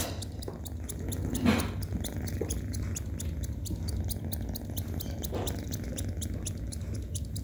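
Tabby kitten suckling and nibbling on a bare forearm: a long run of small, quick wet clicks, about three or four a second, over a steady low rumble.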